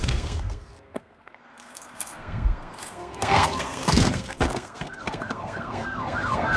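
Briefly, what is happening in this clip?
Police siren yelping.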